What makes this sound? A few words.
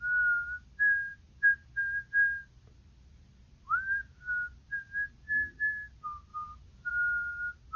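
whistling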